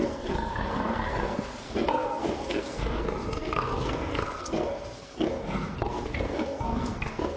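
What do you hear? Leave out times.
Pigs screaming loudly and continuously, a dense squealing din without a break. These are F1 crossbred pigs, which scream like this nearly all the time and go quiet only when fed, not out of hunger.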